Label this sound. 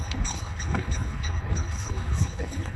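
bird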